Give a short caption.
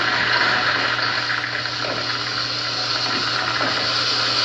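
Steady rush of river whitewater and falling water from waterfalls, an even hiss with no breaks, played back through a television's speakers.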